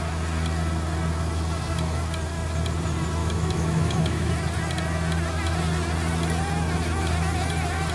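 Green-eyed flower bees (Anthophora bimaculata) buzzing in flight, a steady low hum.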